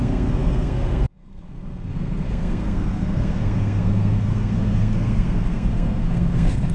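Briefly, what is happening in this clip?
Pickup truck driving, with steady engine and road noise heard from inside the cab.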